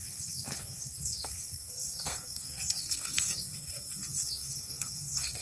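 Steady high-pitched insect drone with short, falling bird chirps about once a second, and light rustles of leaf litter and grass being handled.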